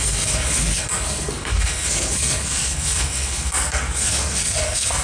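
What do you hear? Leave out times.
Paint roller loaded with wet paint, rolled up and down a wall in repeated, irregular strokes.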